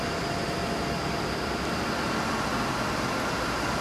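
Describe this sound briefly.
City street traffic: a steady hum of passing buses and cars, with a couple of brief knocks.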